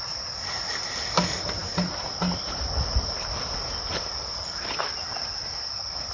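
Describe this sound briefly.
Crickets or other insects trilling in a steady high thin drone, with soft footsteps on grass and ground.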